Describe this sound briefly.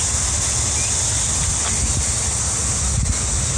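Steady high-pitched shrilling of an insect chorus.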